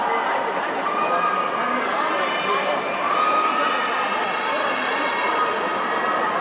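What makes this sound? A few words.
crowd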